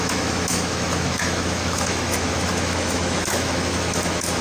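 Scattered light metallic clicks and taps at irregular intervals, from engine parts and tools being handled, over a steady low hum.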